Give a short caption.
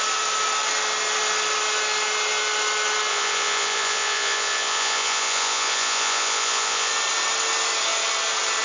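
Table-mounted router running steadily, its bearing-guided cove bit cutting a cove along the edge of a walnut board, with a dust vacuum running alongside.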